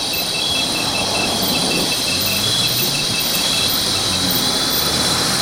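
Night-time insect chorus of crickets chirping: several steady high trills, with a faster pulsing chirp that stops about halfway through.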